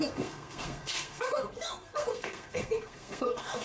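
Repeated coughing and sputtering from a boy choking on a dry mouthful of ground cinnamon, mixed with laughter. It comes as a string of short, sharp bursts about every half second.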